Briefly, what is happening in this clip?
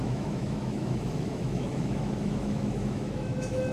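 Underground metro platform sound: the steady rumble and hum of an MTR train, running on without a break.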